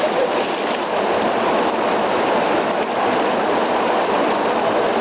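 Steady rush of flowing river water, an even, loud hiss with no breaks.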